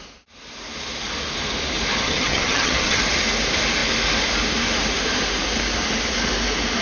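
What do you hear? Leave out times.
Peppercorn A1 Pacific steam locomotive 60163 Tornado, a steady hiss of steam.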